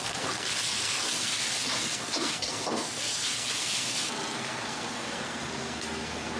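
Fried rice sizzling loudly in a wok over a gas burner, with a few knocks of the metal ladle against the wok, for about three and a half seconds starting half a second in. A steady roar of the kitchen's gas burners runs underneath.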